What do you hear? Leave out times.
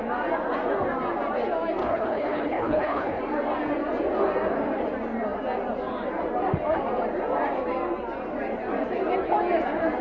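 Many women talking at once: steady overlapping chatter in a room, with no single voice standing out.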